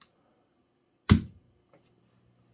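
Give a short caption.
1967 Fender Bandmaster AB763 tube amplifier head.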